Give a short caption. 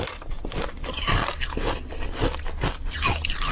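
Close-up crunching and chewing of frozen matcha ice.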